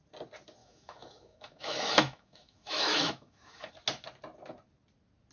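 Sliding paper trimmer cutting a sheet of patterned paper: a sharp click and two strokes of the blade along the rail about one and a half and two and a half seconds in. Near the end, two shorter strokes as the paper slides across the board.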